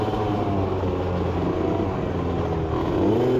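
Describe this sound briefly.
Youth dirt bike engine heard from on the bike as it is ridden along a trail, its pitch climbing and dropping several times as the throttle is opened and closed.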